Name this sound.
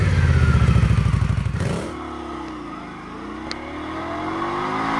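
motorcycle engine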